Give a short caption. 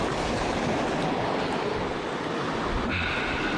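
Sea swell washing against the rocks, a steady wash of water.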